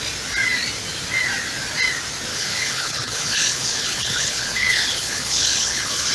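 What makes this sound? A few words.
animal calls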